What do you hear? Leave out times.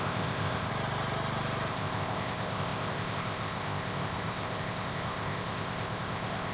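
Homemade sawmill's small engine running at a constant speed, with a steady high-pitched whine above it.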